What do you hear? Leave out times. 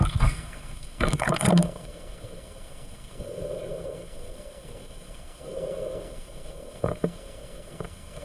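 Muffled underwater sound from a camera held below the river's surface: gurgling and rumbling of moving water and bubbles.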